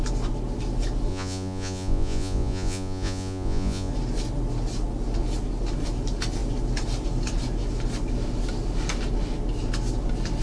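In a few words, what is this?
trading cards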